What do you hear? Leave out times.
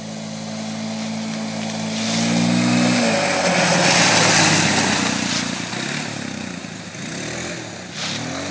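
Kymco 150 quad's single-cylinder four-stroke engine drawing closer and growing louder.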